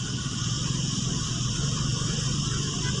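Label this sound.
vehicle engine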